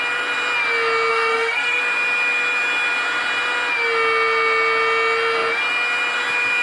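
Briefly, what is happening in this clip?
Parkside belt sander running with a steady high motor whine while a chisel in a honing guide is ground on its belt.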